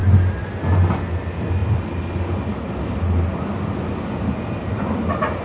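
Inside a moving subway car: the steady low rumble of the train running on the rails, with a faint high whine and a few soft knocks.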